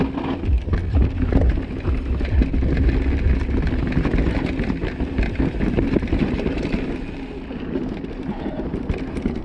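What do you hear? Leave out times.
Intense Recluse full-suspension mountain bike riding fast down a rocky trail: tyres crunching over loose stones, with constant rattling and knocking from the bike over the bumps and wind rumbling on the action camera's microphone.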